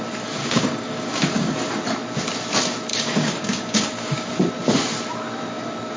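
Scattered soft knocks, bumps and rustles of cardboard as a child moves about inside a large cardboard box, its flaps shifting. A faint steady hum runs underneath.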